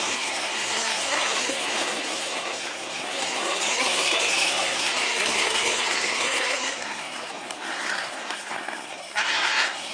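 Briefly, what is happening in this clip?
Paramotor engine and propeller running steadily in flight under a strong rush of air.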